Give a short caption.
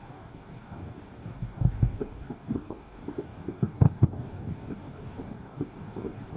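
Distant fireworks going off across the water, heard from inside a car as irregular dull thuds, some in quick clusters.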